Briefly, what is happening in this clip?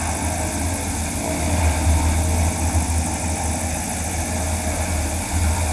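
Propeller of an all-electric DHC-2 Beaver floatplane, driven by a magniX magni500 electric motor, running as the plane moves on the water, with water rushing along the floats. Heavy low wind rumble on a camera mounted outside under the wing. The sound gradually quietens as the plane slows.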